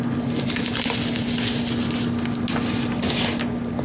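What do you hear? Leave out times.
Salt being poured from a box onto pieces of raw trout in a pan.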